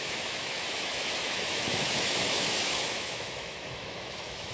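Ocean surf: small waves breaking and washing up a sand beach, a steady hiss that swells to its loudest about halfway and eases off again, then cuts off suddenly near the end.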